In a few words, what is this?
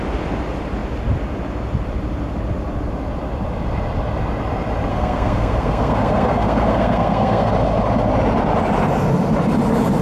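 passenger train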